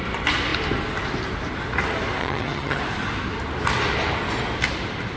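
Ice hockey game in progress in an arena: a steady hum of crowd chatter and rink noise, with about five sharp clacks of sticks and puck spread through it.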